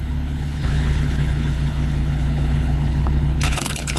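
A Porsche's engine running with a steady low hum as the car rolls over a smashed Xbox Series X. Near the end, the console's plastic casing and parts crack and crunch under the tyre.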